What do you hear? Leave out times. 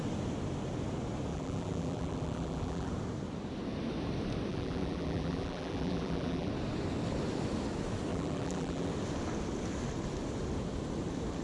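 Ocean surf breaking and washing over rocks, a steady rushing wash, with wind buffeting the microphone.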